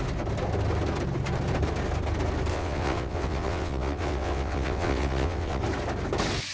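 Inside a car in heavy rain: a steady low rumble from the car, with raindrops striking the roof and windshield as many small clicks over a constant hiss. The sound cuts off abruptly near the end.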